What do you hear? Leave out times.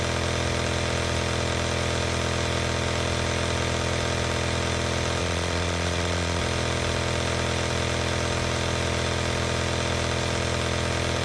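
Home compressor nebulizer running continuously: the compressor motor's steady hum with a hiss of air over it, unchanging in pitch and level.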